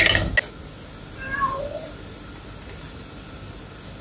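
A spoon clinks against a glass jar a few times as jam is scraped out, then a cat meows faintly once, a short call falling in pitch, about one and a half seconds in.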